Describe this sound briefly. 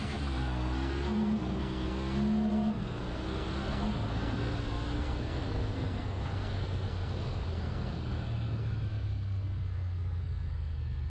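Honda Talon side-by-side's parallel-twin engine driving the vehicle, heard from inside the cab.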